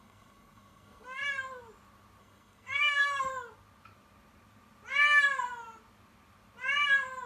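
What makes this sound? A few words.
cat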